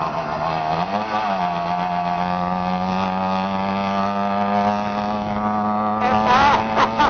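80cc two-stroke bicycle engine with a bare straight-pipe exhaust running under way. Its note rises as the throttle opens about half a second in, then holds steady. A few brief loud noises break in near the end.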